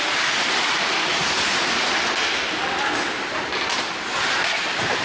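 Ice hockey game noise: skates scraping and carving on the ice in a steady hiss, with sharp knocks of sticks and puck about three and a half seconds in and again a little later.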